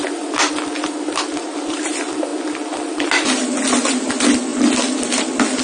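Hands squishing and kneading soft, fluffy slime in a glass dish: sticky clicks and squelches, with a sharp pop a little past halfway and a denser run of crackling squishes after it, over a faint steady hum.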